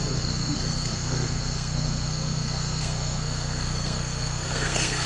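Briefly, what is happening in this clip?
Steady chorus of night insects, crickets trilling without pause at two high pitches.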